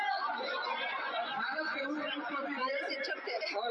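Chatter: several people talking over one another at once, with no single clear voice.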